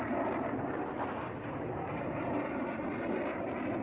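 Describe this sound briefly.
Jet engines of the Black Eagles' KAI T-50B aerobatic jets flying overhead: a loud, steady rushing rumble.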